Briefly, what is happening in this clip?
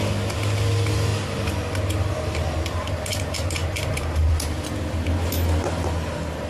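Small screwdriver turning a screw into a plastic toy figure.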